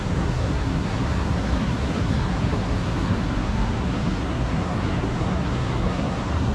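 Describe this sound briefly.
Waterfall and whitewater rapids: a steady rush of heavy water.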